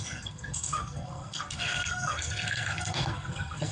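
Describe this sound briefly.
Stir-fried cabbage and egg slid out of an aluminium wok onto a ceramic plate with a silicone spatula: wet plopping and scraping of the food, with several sharp knocks of the spatula and wok rim. A low steady hum runs underneath.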